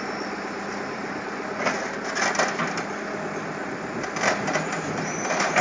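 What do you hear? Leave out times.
JCB backhoe loader's diesel engine running while its bucket digs and scrapes through broken asphalt and old concrete curb stones.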